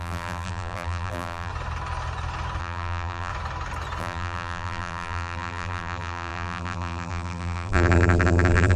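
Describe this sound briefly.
Recorded vehicle engine sound running steadily, an effect laid over footage of toys that have no motor.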